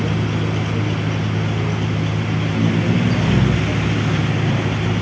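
Steady low engine hum of street traffic, swelling briefly a little past halfway.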